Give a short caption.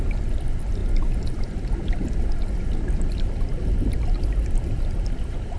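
Aquarium air stone bubbling, a steady watery trickle over a low rumble.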